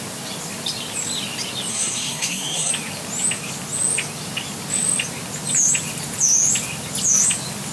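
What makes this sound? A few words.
bird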